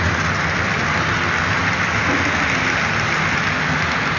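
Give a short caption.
A model train approaches.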